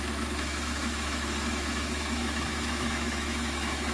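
Warco WM180 bench lathe running steadily, its motor and spindle turning with an even mechanical hum.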